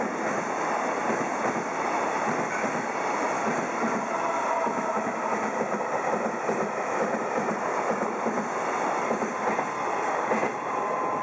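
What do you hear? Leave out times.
Freight train hauled by an EF64 electric locomotive passing at speed, its wagons' wheels rumbling and clattering over the rail joints.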